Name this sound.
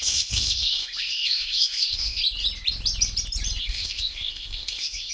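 goldfinch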